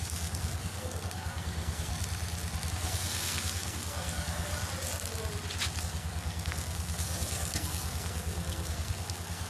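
Antelope and beef strips sizzling over charcoal on a wire grill, with a few sharp clicks of a metal carving fork against the grill in the second half. A steady low hum runs underneath.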